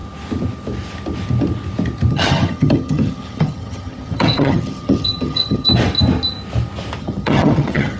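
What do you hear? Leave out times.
Beko tumble dryer control panel being operated: clicks and knocks of fingers pressing the buttons and turning the programme dial.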